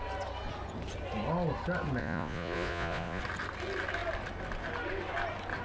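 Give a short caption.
Basketball game sound in a gym: the ball bouncing on the hardwood court in short sharp knocks, with voices of players and crowd calling out over a steady crowd din.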